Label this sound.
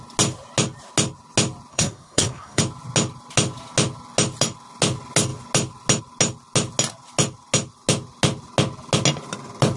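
hammer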